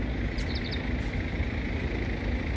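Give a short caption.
City street ambience: a steady rumble of traffic.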